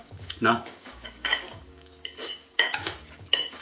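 Metal cutlery clinking and scraping on plates while eating: a spoon and a fork knocking against the dishes in several sharp clicks.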